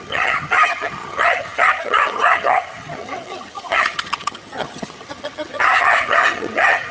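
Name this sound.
dog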